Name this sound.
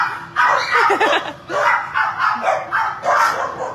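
dog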